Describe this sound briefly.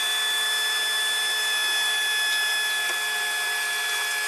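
Cordless drill spinning a drill-attachment water pump at a steady speed, a continuous even whine; the pump is a little noisy.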